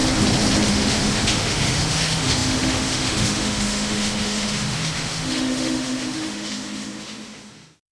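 Steady rain falling, with low held tones underneath, the whole bed fading out gradually to silence near the end.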